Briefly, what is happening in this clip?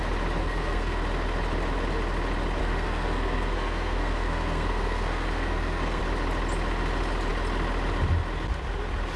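Heavy vehicle engine idling.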